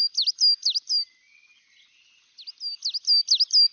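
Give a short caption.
Birdsong.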